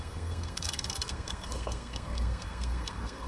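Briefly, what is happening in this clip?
Mechanical kitchen timer's clockwork ticking quickly and evenly as its dial turns.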